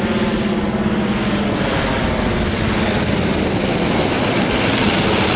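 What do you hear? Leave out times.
Single-engine propeller airplane flying low overhead.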